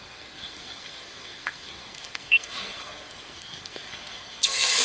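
Cooking oil starts sizzling in a hot pan for frying pakoras: a loud, steady hiss that begins suddenly near the end. Before it there is only quiet background with a few small clicks and one sharp knock about two seconds in.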